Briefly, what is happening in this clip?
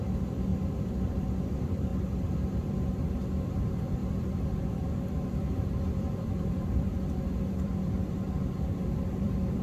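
Steady engine rumble of airport apron machinery with a constant low hum, unchanging throughout.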